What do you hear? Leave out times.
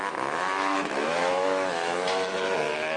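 Racing motorcycle engine running steadily.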